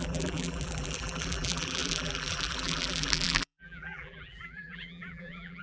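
Rainwater running down a slickrock canyon in a steady rush, cut off abruptly a little over halfway through by a chorus of coyotes yipping and howling, many rising-and-falling calls overlapping.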